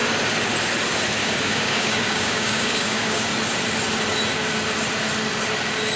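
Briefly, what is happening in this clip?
Loaded coal hopper wagons of a freight train rolling past at speed: a steady, loud noise of steel wheels on rail, with thin steady whining tones over it.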